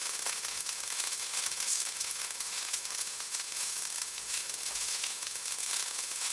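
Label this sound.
frying food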